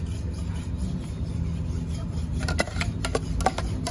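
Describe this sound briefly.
A metal spatula clanking and scraping against a wok during stir-frying.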